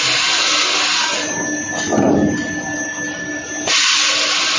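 Automatic toilet-paper log saw running with a steady hum, broken by long hisses as its circular blade cuts through the paper log: one fades out near the middle and another starts near the end. A dull thump comes about two seconds in as a cut roll drops.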